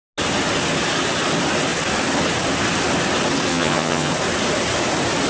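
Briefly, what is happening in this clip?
Silence.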